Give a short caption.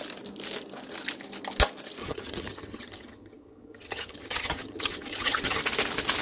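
Thin clear plastic sleeve crinkling as a slim keyboard is pulled out of it.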